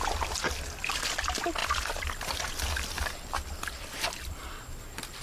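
Splashing and sloshing in shallow muddy water, with many short sharp clicks and knocks.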